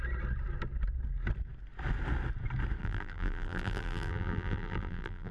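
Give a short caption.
Airflow rushing over a hang-glider-mounted camera's microphone as the glider skims low over grass, a steady low rumble with a few steady whistling tones.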